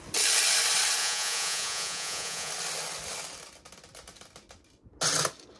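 A crackling, rattling rush starts suddenly about half a second in and fades away over about three seconds, then scattered light clicks and a short loud clatter near the end, from work on a clear acrylic makeup organizer.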